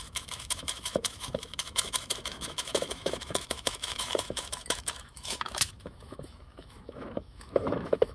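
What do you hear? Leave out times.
Small masa gravel (decomposed-granite grit) poured from a plastic scoop onto the soil of a potted succulent.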